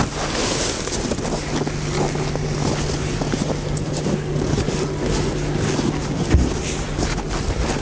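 Outdoor wind buffeting the microphone, with a steady low hum underneath that stops about six and a half seconds in, and footsteps in snow as the camera is carried around the car.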